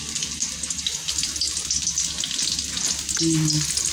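Ginger sizzling and crackling as it sautes in hot oil in a pan, with many small pops, a little louder near the end.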